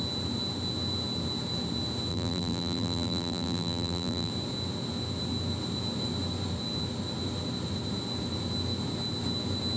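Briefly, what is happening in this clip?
Industrial screw air compressor running steadily, with a constant hum and a steady high-pitched whine.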